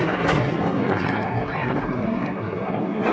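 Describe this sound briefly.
Explosion at a gas filling station: a sudden loud blast.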